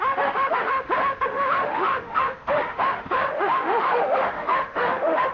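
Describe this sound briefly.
German Shepherd barking in many short, rapid bursts as it attacks a man.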